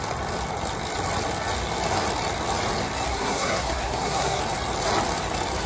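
Bicycle chain being run backwards through a rag as the pedal crank is turned by hand, wiping off excess lubricant: a steady rustling noise.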